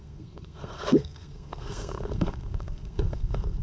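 Catfish clonk plunged into the water, giving one loud, short, deep 'bloop' that rises in pitch about a second in: the call used to draw wels catfish up. A low rumble and small knocks follow.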